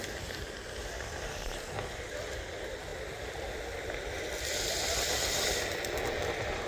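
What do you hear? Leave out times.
Steady rumble of wheels rolling over pavement while moving, with wind buffeting the microphone.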